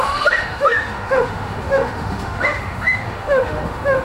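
A dog barking in quick, even repetition, about two barks a second, typical of an excited dog running an agility course.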